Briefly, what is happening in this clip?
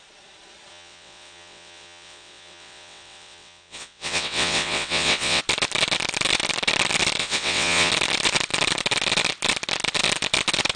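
Humdinger 200 g ground fountain firework spraying sparks with a faint hiss.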